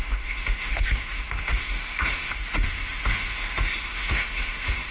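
A person crawling through a ribbed pipe, their body knocking and scraping against the pipe wall in a string of irregular thumps, about two a second.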